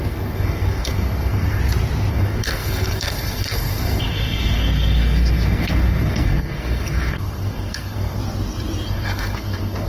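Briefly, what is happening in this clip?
Small scattered clicks and taps of plastic model-car parts being handled and snapped together as a wheel goes onto its axle and the chassis is fitted to the body.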